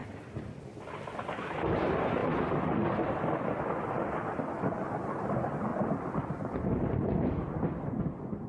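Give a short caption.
Rolling thunder over rain.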